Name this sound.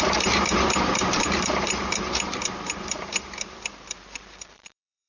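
clock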